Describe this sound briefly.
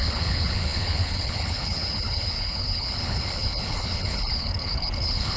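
Wind rushing hard over the camera microphone during a speed-wing flight at full speed with the trims fully released. A steady high whistle runs through the rush and drops out briefly a few times.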